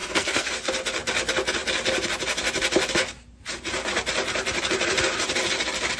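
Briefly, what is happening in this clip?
Shaving brush working soap lather, faint bristle rubbing and swishing.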